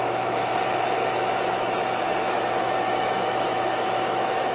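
Portable single-burner induction cooktop running at 2000 W with its internal cooling fan on: a steady rushing noise with a steady whine, as the pot of water on it heats toward the boil.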